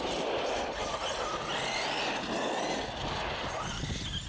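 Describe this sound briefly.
Arrma Kraton EXB RC truck driving on a 4S battery, its Castle 1717 brushless motor whining up and down in pitch with the throttle over a rough rushing noise.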